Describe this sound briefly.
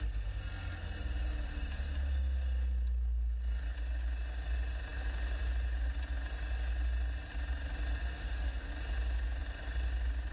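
Dune buggy engine idling steadily, heard from the driver's seat of the stopped buggy.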